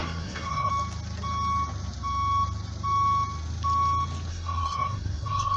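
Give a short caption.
Komatsu propane forklift running with a steady low engine hum.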